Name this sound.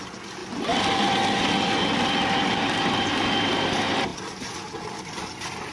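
motor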